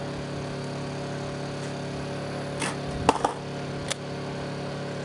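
Steady low mechanical hum, with a few sharp clicks and knocks over it, the loudest a quick cluster about three seconds in.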